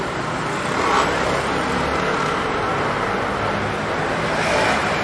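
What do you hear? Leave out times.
Busy city street: steady road traffic noise.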